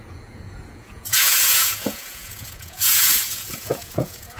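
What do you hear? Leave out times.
A metal spatula clicking and scraping against a palappam pan.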